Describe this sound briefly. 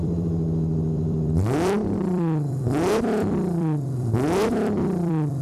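Stock 2.8-litre AAA VR6 engine, heard at the tailpipe through an OBX header and Borla exhaust, free-revving in repeated blips that rise sharply and fall back to idle.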